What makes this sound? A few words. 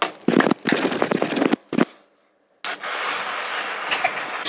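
whipped cream can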